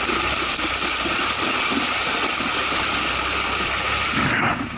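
Ford Ranger pickup's tyres rolling through standing water and mud, throwing up a steady hiss of spray, with the 2.5 turbodiesel engine running underneath. The spray noise drops away sharply near the end.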